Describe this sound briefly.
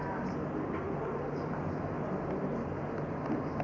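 Indistinct hubbub of a classroom of pupils talking at once while they work in groups, over a steady low hum.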